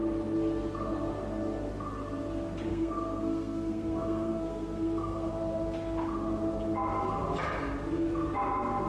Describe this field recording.
Ackerstraße, Berlin - Waiting for the mass in Buddhist temple Fo-guang-shan. [I used an MD recorder with binaural microphones Soundman OKM II AVPOP A3]